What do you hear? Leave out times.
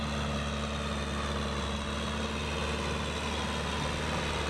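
Two-wheel walking tractor's engine running steadily.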